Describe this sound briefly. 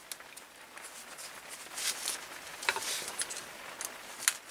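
Small metallic clicks and clinks as 4 mm screws are turned with a hex key to fix a brass push-button bracket onto a worm-drive gearbox motor, one of them a sharp ringing click.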